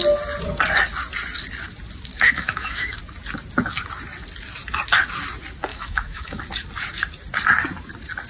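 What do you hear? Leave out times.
French bulldog puppy biting and chewing a slice of watermelon: faint, irregular crunching.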